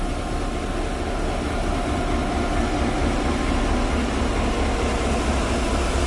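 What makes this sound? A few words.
train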